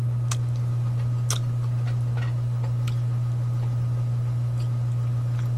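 Steady low hum with a few light clicks on top, the clearest two about half a second in and a second after that.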